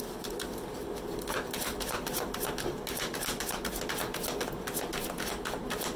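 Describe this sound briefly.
A deck of tarot cards being shuffled by hand, hand to hand: a rapid stream of soft card flicks and slaps.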